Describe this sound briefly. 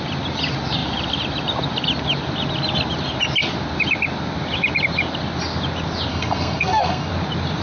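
Young chickens chirping and peeping softly.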